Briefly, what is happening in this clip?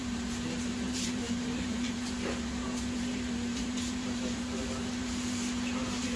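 A steady electrical or mechanical hum at one low pitch, with a few scattered small clicks and taps.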